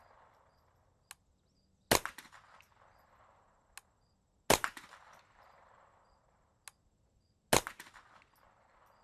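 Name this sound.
rifle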